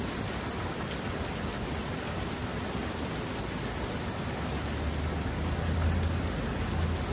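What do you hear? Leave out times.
Steady rain falling, an even hiss of drops on surfaces.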